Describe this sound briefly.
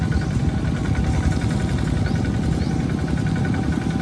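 Single-cylinder diesel engines of two-wheel walking tractors chugging under load as they haul trailers of rice sacks through deep mud. The sound is a rapid, steady knocking.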